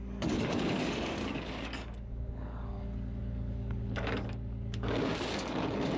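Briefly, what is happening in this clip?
A tow truck's engine idling steadily under metallic clanks, clicks and scrapes of steel rigging (winch cable, snatch block and hooks) being handled on the truck's steel diamond-plate deck.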